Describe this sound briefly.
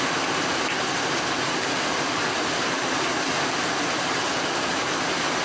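Steady rain falling on trees and grass: an even, unbroken hiss.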